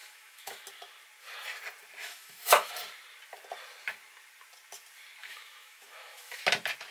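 A knife cutting onion on a plastic chopping board, and onion chunks knocking into the plastic bowl of a small electric food chopper. Scattered taps and knocks, the sharpest nearly two and a half seconds in and a quick run of them near the end.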